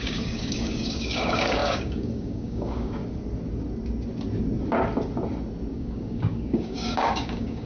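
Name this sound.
saucepan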